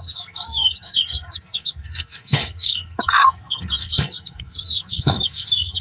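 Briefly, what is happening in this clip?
Day-old native chicks peeping high and without pause, while the mother hen clucks low.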